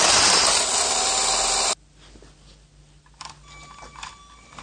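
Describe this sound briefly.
Motorised LEGO toy trains running on plastic track: a small electric motor whirring with wheel and track rattle, broken by a few sharp knocks. The sound cuts off abruptly a few times.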